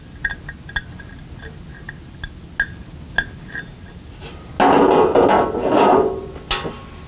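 Small clicks of an igniter wire's terminal being pushed onto a gas range burner head, then a louder scraping rattle, about two seconds long, as the burner head is set down into its opening in the range top, and a shorter one near the end.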